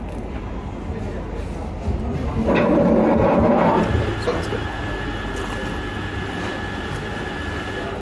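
Café background noise, with one loud, dense sound lasting a little over a second about three seconds in. A faint steady high tone runs through the second half.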